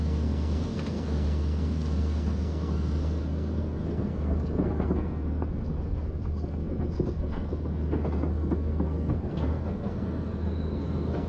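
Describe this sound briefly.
Volvo excavator running steadily, with a constant low engine hum and frequent metallic clanks and knocks from its tracks and bucket or rake working the trees.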